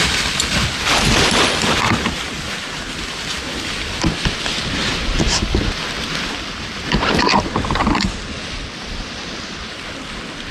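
Footsteps crunching and shuffling through deep, dry fallen leaves, with a few sharper crackles: one near two seconds in, one near five, and two close together around seven to eight seconds in.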